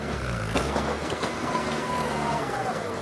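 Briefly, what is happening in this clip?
Tractor diesel engine revving up and down under load as its front blade pushes loose rock and soil.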